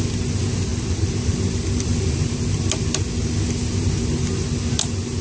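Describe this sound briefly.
Scattered faint clicks of a metal loom hook against the plastic pegs of a rubber-band loom as bands are lifted over, two of them sharper, over a steady low hum.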